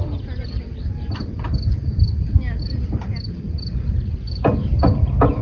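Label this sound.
insect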